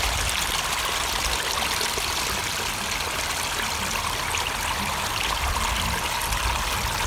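Water of a pumped, pondless garden stream running steadily over small ragstone falls and through shallow rock pools, trickling and splashing.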